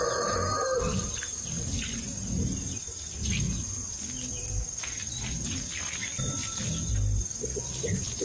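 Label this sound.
chicken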